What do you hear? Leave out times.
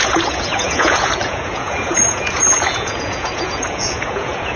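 Water splashing as a hooked brook trout is brought to hand at the surface, over the steady rush of a shallow stream.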